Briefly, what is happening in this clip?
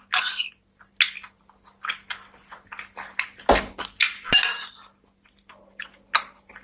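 Close-miked chewing and wet mouth sounds of someone eating rice with vegetables, a steady run of short crackles. A metal spoon clinks and scrapes against a ceramic bowl now and then.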